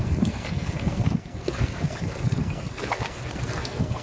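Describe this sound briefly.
Wind buffeting the microphone.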